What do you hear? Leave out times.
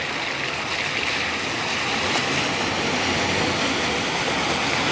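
Steady rush of running stream water, slowly growing louder.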